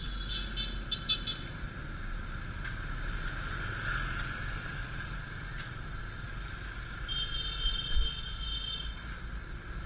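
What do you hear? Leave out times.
Scooter ride through city motorbike traffic: steady wind rumble on the helmet-mounted camera over the Yamaha Mio Classico scooter running at cruising speed.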